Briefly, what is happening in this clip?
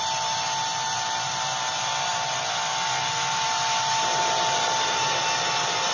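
A power tool working wood: a steady whine over a rough grinding, rubbing noise.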